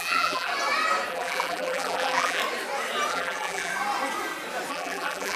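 Many overlapping voices of spectators chattering and calling out in a large hall, some of them high-pitched.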